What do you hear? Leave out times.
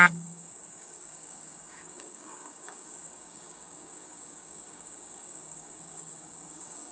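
Steady high-pitched drone of insects in summer vegetation.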